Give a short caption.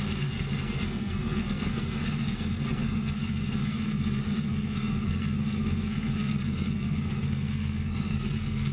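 Motorcycle engine running steadily at highway cruising speed, heard from on the bike itself, with wind and road noise over it.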